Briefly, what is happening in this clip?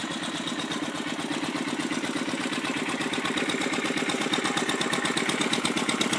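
Wolseley WD8 single-cylinder air-cooled stationary engine running steadily at a slow even beat, just brought back to life with cleaned points and plug.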